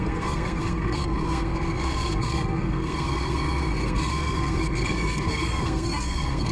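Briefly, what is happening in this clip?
Delta benchtop bandsaw running steadily, its blade cutting through a stack of six plywood sheets.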